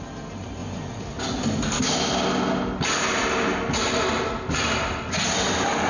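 A low steady hum, then from about one and a half seconds in, a run of loud rattling crashes roughly a second apart as a 1940s Crompton Parkinson Tapti 36-inch cast-iron ceiling fan breaks loose from its ceiling mount and falls.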